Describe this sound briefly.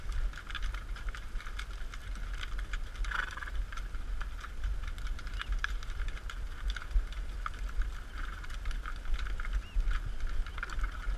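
Hooves of a group of Icelandic horses moving over sand, a dense, uneven run of small clicks and knocks, over a steady low rumble of wind on the rider's microphone.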